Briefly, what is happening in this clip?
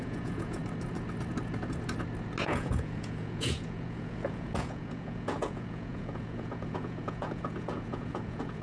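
Hand work on a stage lamp's metal chassis with a screwdriver.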